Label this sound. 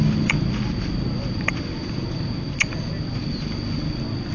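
outdoor ambience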